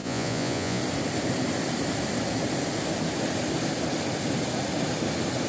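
Small waterfall pouring into a rock pool: a steady rushing of water. It drops out for an instant just after the start, then runs on unchanged.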